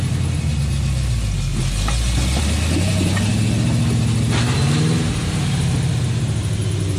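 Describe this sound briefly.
Rock crawler truck's engine revving up and down under repeated blips of throttle as it crawls over boulders.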